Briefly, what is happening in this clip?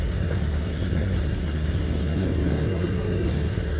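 Harley-Davidson Road King's V-twin engine running steadily at cruising speed, heard from the rider's seat, with wind and road noise over it.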